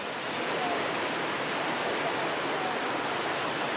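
Whitewater river rapids rushing steadily: a dense, even noise of churning water.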